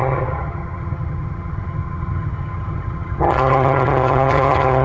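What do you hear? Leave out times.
Approaching CSX diesel freight locomotive sounding its air horn.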